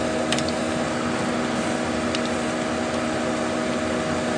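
Steady hum of a running kitchen appliance, several low tones held unchanged, with a few faint ticks.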